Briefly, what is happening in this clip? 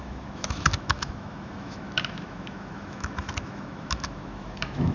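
Typing on a computer keyboard: keystrokes in irregular clusters.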